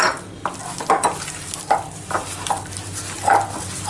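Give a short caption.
Chicken pieces being mixed by hand with corn flour and a wet marinade in a glass bowl.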